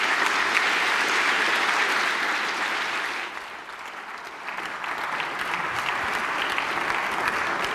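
A large audience applauding, a dense steady clapping that eases a little about halfway through and then picks up again.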